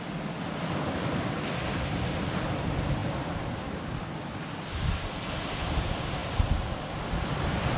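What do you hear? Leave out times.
Sea waves breaking and washing onto a pebble beach, the surf swelling and ebbing with each wave. Wind buffets the microphone throughout.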